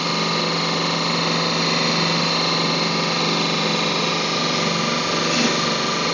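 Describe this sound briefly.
Electric belt grinder running with a steady hum while a steel lathe gouge held in a sharpening jig is pressed lightly against its 100-grit belt, grinding metal and throwing sparks.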